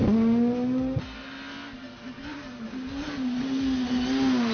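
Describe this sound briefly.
Rally car engine driven hard: its pitch dips as the car slows.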